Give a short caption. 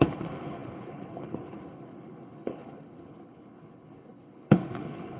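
Aerial fireworks shells bursting overhead: about six sharp booms at uneven intervals, each trailing off in a rumbling echo.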